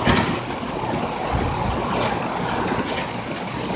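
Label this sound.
insect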